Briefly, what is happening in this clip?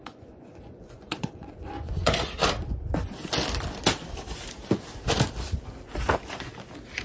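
Cardboard shipping box being handled and opened.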